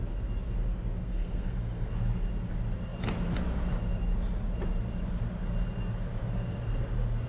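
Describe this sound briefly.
Diesel trucks idling close by, a steady low engine rumble.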